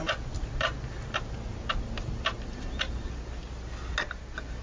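A string of short, sharp clicks, about two a second, with one longer gap near the end, over a low steady hum.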